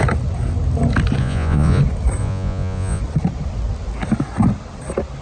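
Cardboard box flaps and plastic-bagged parts being handled and rummaged through: scattered light taps, crinkles and scrapes.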